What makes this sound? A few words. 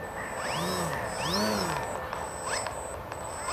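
model airplane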